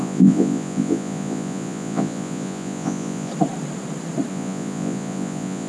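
Steady high insect shrilling from the riverbank vegetation, with a few light knocks and taps, the loudest just under half a second in.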